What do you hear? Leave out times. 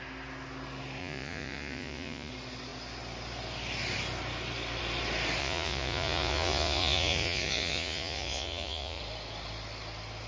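Road traffic passing close by.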